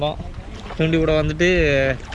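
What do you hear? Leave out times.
A man's voice calling out in two drawn-out stretches of sound, over a low rumble of water moving around people wading in a pond.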